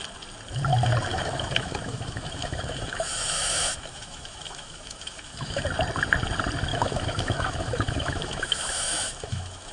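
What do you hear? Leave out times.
Scuba diver's regulator breathing underwater.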